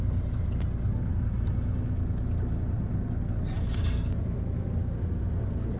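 Steady low rumble of the fishing boat's engine, with a few sharp clicks and a short hiss about three and a half seconds in.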